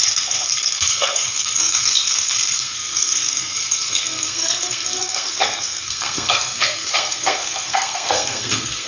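Sliced onions frying in hot oil in a kadai: a steady sizzle with frequent crackles, which grow denser in the second half. The sound stops abruptly at the very end.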